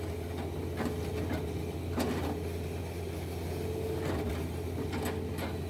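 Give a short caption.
Tracked excavator's diesel engine running steadily under load, with repeated sharp knocks as its knife bucket chops a felled oil palm trunk into slices.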